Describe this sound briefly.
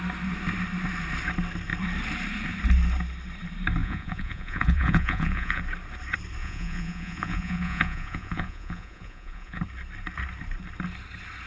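Snowboard sliding and scraping over packed snow, with wind buffeting the camera microphone.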